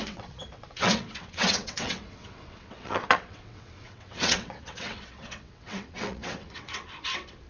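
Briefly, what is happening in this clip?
Irregular knocks, clunks and scrapes of a stainless steel fuel line being pushed by hand through a car's underbody tunnel, the metal tube catching and rattling against the body as it goes.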